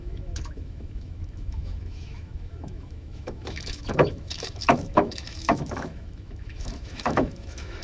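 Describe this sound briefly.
Irregular sharp taps and rustles of a cast net being handled and small fish picked out of it onto a plastic sheet in a wooden boat.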